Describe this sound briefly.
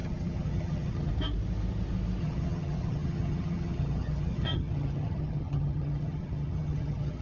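Steady engine and road rumble heard from inside a moving car.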